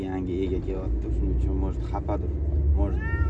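A man talking in a car's cabin, drawing out one word into a long rising-and-falling glide near the end, over the car's low rumble.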